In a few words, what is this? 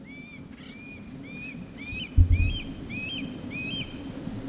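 hawk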